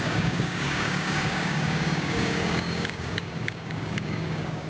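Street traffic: the engines of passing vehicles running steadily, with a few sharp clicks in the second half.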